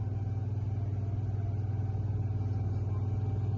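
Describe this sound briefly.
Asphalt paving machinery running together: the engines of a small ride-on double-drum roller, a plate compactor and the paver make a steady drone.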